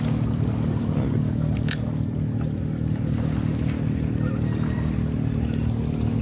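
A steady low engine drone, even in level throughout, with one sharp click about one and a half seconds in.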